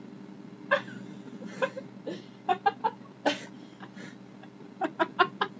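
Two girls laughing: scattered short bursts of laughter, then a quick run of short, rapid laughs about five seconds in.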